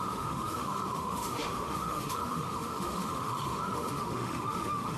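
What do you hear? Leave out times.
Many caged zebra doves (perkutut) cooing at once, their calls merging into one continuous chorus, over a low background murmur.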